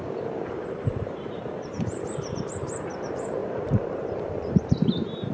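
Breeding chorus of common frogs, a steady mass of croaking, with wind thudding on the microphone. A bird gives a quick run of high chirps about one and a half seconds in and a chirp and trill near the end.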